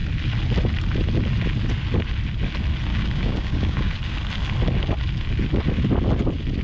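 Wind buffeting the microphone, a heavy steady rumble, with a runner's footsteps striking in a quick rhythm underneath.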